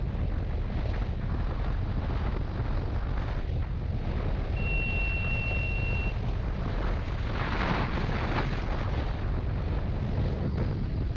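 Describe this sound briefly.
Wind blasting across an action camera's microphone held out on a selfie stick from a moving Bajaj Pulsar motorcycle at highway speed, a loud steady rush with the bike's engine underneath.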